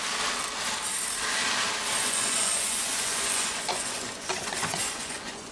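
Uncooked rice poured from a plastic cup onto the plastic spoons of a paper-plate water wheel and spilling into a plastic bin below: a faint, grainy hiss for about four seconds, then a few scattered ticks as the last grains fall.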